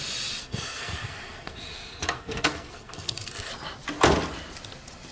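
Handling sounds at a film editing table: a rustle, a few sharp clicks, then one loud knock about three and a half seconds in.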